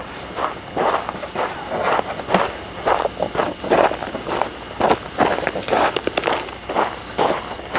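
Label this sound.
footsteps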